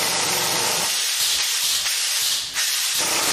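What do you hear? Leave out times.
Compressed-air blow gun blasting metal chips off a milling-machine vise and workpiece.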